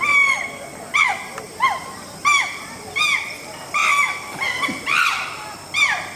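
A chimpanzee screaming in a run of about nine short, high calls, one every second or less, each dropping in pitch at its end; the calls stop shortly before the end.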